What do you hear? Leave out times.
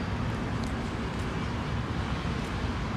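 Steady rumble of road traffic.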